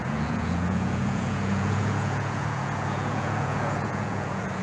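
A motor vehicle's engine running with a steady low hum that comes in at the start, over general street traffic noise.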